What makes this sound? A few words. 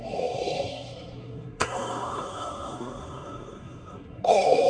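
breathing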